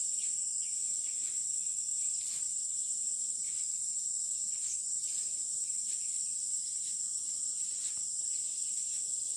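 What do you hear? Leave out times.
A steady, high-pitched insect chorus from the tropical rice field, with faint short trills over it now and then.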